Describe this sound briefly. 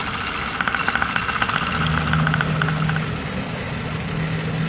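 Model railway locomotives running on the layout: a steady mechanical running noise of a model motor and wheels on the track.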